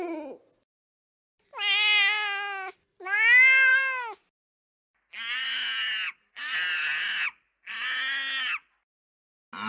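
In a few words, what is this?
animals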